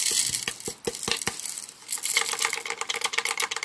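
Diamond-painting drills rattling and clicking in a plastic sorting tray as it is shaken, a dense run of small clicks that thickens in the second half.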